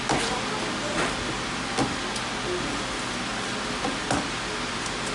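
A plastic doll being handled in a plastic baby bathtub, giving about six light, irregular clicks and taps over a steady room hiss.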